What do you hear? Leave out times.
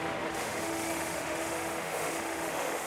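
Running noise inside the motor car of a JNR 201 series armature-chopper-controlled electric train: steady humming tones over the rumble of wheels on rail, with a few rail-joint clicks.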